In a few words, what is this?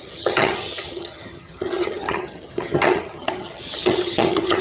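spoon and pan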